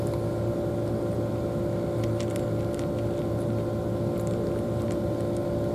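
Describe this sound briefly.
A steady motor drone with a few fixed tones, unbroken throughout, with a few faint crisp clicks over it from a cat crunching dry kibble.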